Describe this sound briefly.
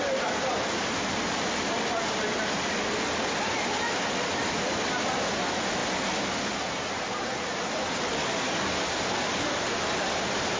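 Trümmelbach Falls' glacial meltwater rushing through a narrow rock gorge inside the mountain, a steady, dense roar of falling water echoing off the rock walls.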